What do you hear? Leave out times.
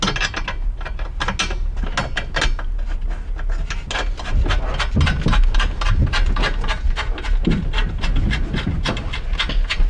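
Metal partition panels knocking, scraping and rattling as a police car partition is fitted and bolted into place, with runs of quick clicking through the later part.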